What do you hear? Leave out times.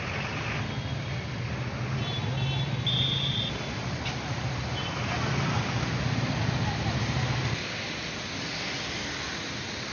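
Road traffic on a flooded street: car, autorickshaw and motorbike engines running as they drive through standing water, mixed with indistinct voices.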